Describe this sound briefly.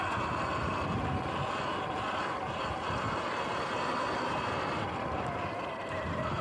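Sur-Ron X electric dirt bike's motor whine, rising and falling in pitch as the throttle and speed change, over a steady rush of tyre and ground noise.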